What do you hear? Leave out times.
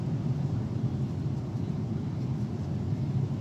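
Airliner cabin noise at cruise altitude.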